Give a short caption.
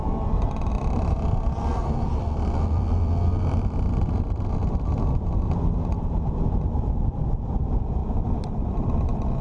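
Racing kart's two-stroke engine running at part throttle as the kart rolls off the track.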